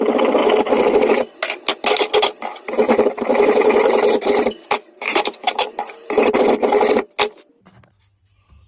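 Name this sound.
sanding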